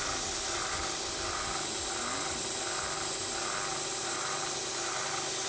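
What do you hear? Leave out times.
Weldinger belt grinder running with no workpiece.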